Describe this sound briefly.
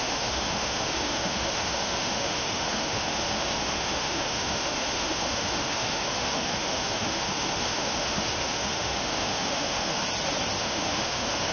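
Small waterfall: thin streams of water falling down a rock face and splashing into a shallow pool, a steady, even hiss that does not change.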